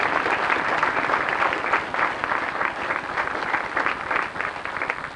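Audience applauding. The clapping starts at once and slowly dies away toward the end.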